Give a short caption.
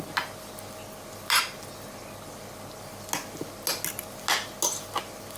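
A metal fork and a small bowl clinking against a glass baking dish as beaten egg is spread over mashed potato: about a dozen short, sharp clinks.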